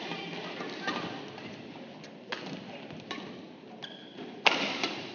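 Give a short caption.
Badminton rackets striking a shuttlecock back and forth in a rally, sharp hits at irregular intervals.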